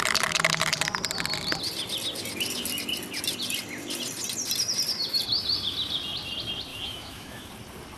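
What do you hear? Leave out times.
Birds chirping and singing in quick runs of short, falling notes, the background changing abruptly at several cuts.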